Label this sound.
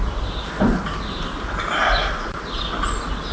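footsteps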